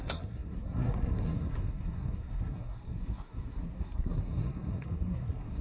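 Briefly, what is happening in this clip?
Wind buffeting the microphone on an open boat deck at sea, a steady low rumble.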